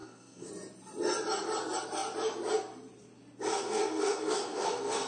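Recorded dogs barking in fast volleys, played loud over the house speakers as the alarm for someone sleeping. It comes in three bursts of about two seconds each, with short gaps between.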